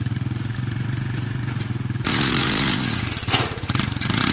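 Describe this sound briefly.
Honda ATV engine running steadily.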